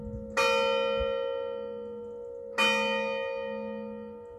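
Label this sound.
church bell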